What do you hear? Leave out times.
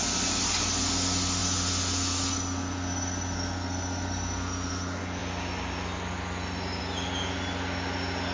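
Metro-North commuter train pulling into an underground station.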